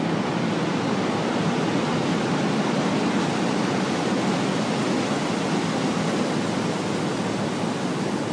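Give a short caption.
Ocean surf breaking in long lines off a flat beach.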